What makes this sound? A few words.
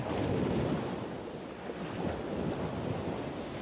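rushing noise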